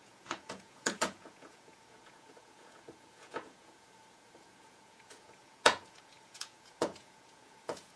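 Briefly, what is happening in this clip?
Irregular sharp clicks and taps of plastic and small parts as a 1975 HP-55 calculator's case and internal boards are handled and pressed together.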